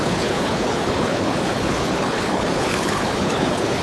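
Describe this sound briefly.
Steady rush of a fast-flowing creek running over rocks, with a few faint high ticks over it.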